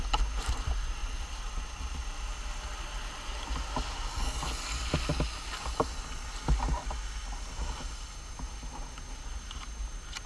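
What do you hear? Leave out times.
Low rumble of wind on the microphone.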